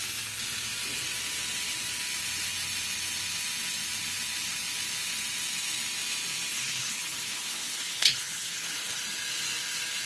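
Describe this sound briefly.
Steady hiss of room noise.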